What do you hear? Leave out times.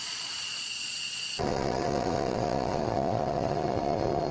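F-15 fighter's jet engines whining on the ground.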